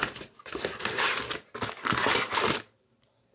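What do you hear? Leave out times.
Plastic packaging crinkling and tearing as a tape package is opened and a plastic-wrapped tape roll is handled.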